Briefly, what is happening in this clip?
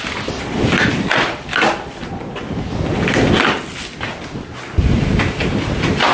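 Large cardboard shipping box being opened by hand: a series of sharp rips and thumps as the flaps are pulled and torn open.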